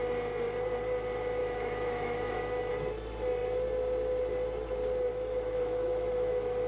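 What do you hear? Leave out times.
John Deere 2025r compact tractor's three-cylinder diesel engine running steadily under the load of a rock rake dragging through dirt, with a steady high whine over the engine note.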